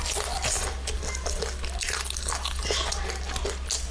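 Crispy fried chicken being bitten and chewed, the breaded coating crunching in many quick, irregular crackles.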